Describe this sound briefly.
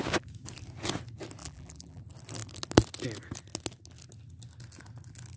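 Hands tearing and crinkling the wrapping off a Blu-ray case, an intermittent crackle with scattered clicks.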